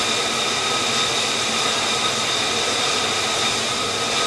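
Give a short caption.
Jet engine running on a carrier flight deck: a loud, steady turbine whine with several high steady tones over a rushing noise.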